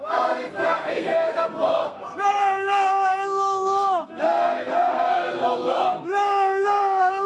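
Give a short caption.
A group of youths chanting in unison.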